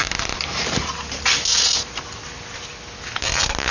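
Nylon zip ties being pulled tight around a wire harness on a truck frame: three short ratcheting zips, with a few light clicks of handling between them.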